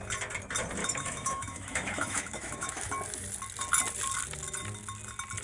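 A flock of sheep crowding and feeding on a pile of dry corn stalks and straw: rustling, crunching and many scattered clacks and knocks as they jostle and chew.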